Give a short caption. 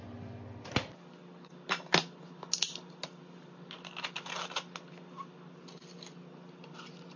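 Refrigerator door pulled open over a steady low hum.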